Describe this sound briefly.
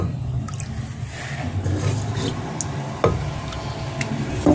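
A ladle stirring and scooping fish curry in a pan, the thick liquid sloshing, with several sharp knocks of the ladle against the pan.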